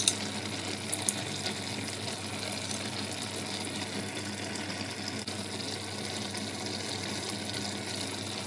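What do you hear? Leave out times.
Seafood paella simmering faintly in its pan, a low steady bubbling hiss. A few short clicks stand out here and there, typical of shells being set into the rice.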